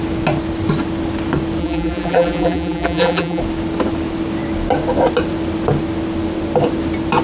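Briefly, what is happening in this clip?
Small metal offset spatula clicking and scraping against a dark metal madeleine pan as freshly baked madeleines are prised out of their cavities one by one.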